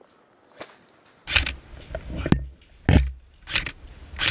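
Hurried footfalls on dirt with gear jangling, roughly one stride every two-thirds of a second, as an airsoft player moves to a new position. They start about one and a half seconds in, after a near-silent start.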